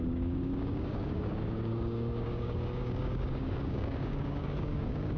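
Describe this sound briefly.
Motorcycle engine accelerating.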